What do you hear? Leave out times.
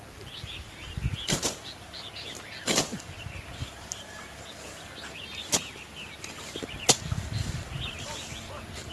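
Hand-tool blades slashing through grass and weeds, each stroke a sharp swish.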